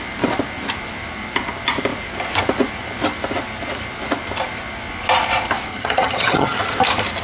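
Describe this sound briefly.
Scattered sharp clicks and small taps of terminal screws being loosened and solid copper wire being worked into a screw terminal strip in a metal enclosure.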